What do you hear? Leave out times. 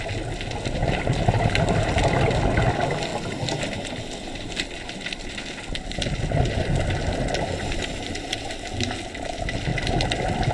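Scuba diver breathing underwater through a regulator.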